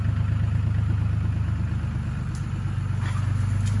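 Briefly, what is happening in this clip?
John Deere 5300 tractor's diesel engine running steadily while the tractor drives its loader grapple into a shrub.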